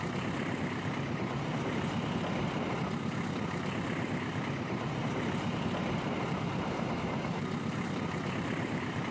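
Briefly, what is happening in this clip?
Moving passenger train: a steady, even rumble of the train running along the track.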